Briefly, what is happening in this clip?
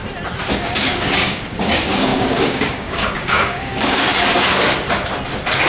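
A cardboard shipping box is being opened by hand, with its packing tape and cardboard torn and its brown paper padding rustled and crumpled.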